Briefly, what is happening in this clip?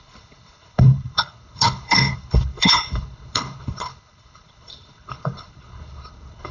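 A person eating at close range: chewing and mouth sounds, with scattered sharp clicks and clinks of a spoon and fingers against a plate and bowl.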